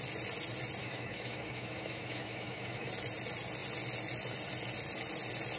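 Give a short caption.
Electrolux Top 8 top-loading washing machine running steadily: a constant motor hum with a hiss over it and no pauses.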